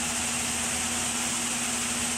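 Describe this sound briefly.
Electric fan running on high.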